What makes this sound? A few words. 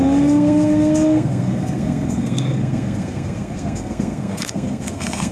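plastic bricks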